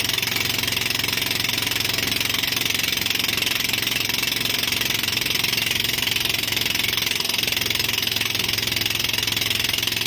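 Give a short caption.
Tow boat's engine running steadily at speed, with a steady hiss over it.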